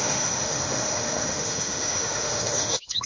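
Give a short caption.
Erickson S-64 Air-Crane heavy-lift helicopter lifting off, its twin turboshaft engines and rotor running as a broad rush of noise with a steady high turbine whine.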